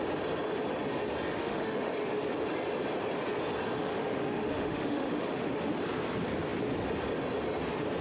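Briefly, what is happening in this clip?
Tank cars of a unit oil train rolling past close by: a loud, steady rumble and clatter of steel wheels on the rails, with a steady ringing tone running under it.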